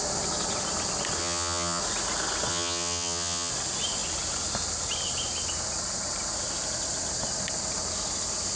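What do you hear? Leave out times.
Steady high-pitched chorus of insects.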